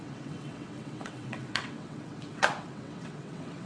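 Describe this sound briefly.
Small plastic cosmetic bottles, tubes and pencils clicking and knocking against each other as a hand rummages through a drawer: a handful of scattered sharp clicks.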